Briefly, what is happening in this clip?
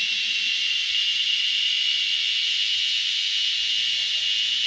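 A cicada chorus in tropical forest.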